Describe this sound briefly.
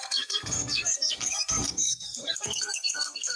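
Caged jongkangan songbird singing: a fast, varied, almost unbroken stream of high chirps and warbling notes.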